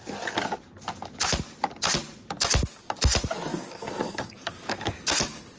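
Pneumatic TS-D58 flexi point driver firing flexible points into a picture frame's rebate to lock the backboard: five sharp shots at uneven intervals, with a longer pause before the last.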